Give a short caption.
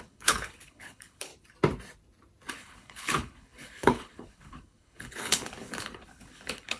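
A large plastic zip-lock freezer bag being handled and packed with food.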